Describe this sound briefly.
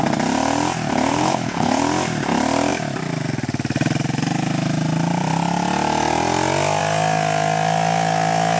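Small single-cylinder ATV engine revving up and down over and over as the quad churns and spins its tyres through deep mud.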